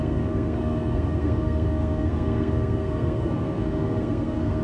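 Steady cabin noise of a jet airliner in flight: engine and airflow noise as an even low rumble, with a few held hum tones over it.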